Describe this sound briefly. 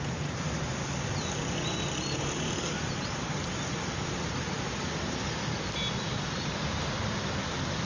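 Steady hiss of rainfall mixed with cars driving on a wet road, with a low traffic rumble underneath.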